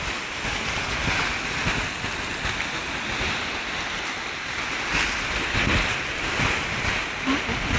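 Small sea waves washing against a rock breakwater, a steady hiss of water, with gusts of wind buffeting the microphone; the strongest gust comes about five and a half seconds in.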